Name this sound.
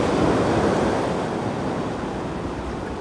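sea waves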